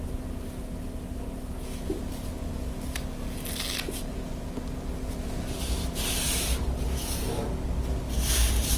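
Fabric appliqué pieces backed with fusible web and their paper backing being handled and pressed down by hand: a few short rustling, rubbing swishes over a faint steady hum.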